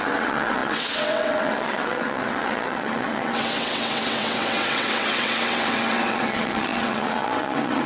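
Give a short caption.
Subway train in an underground station.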